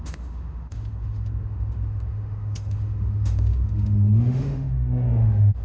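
An engine running steadily, then rising in pitch as it revs for about two seconds before cutting off suddenly. A few sharp cracks sound over it in the first half.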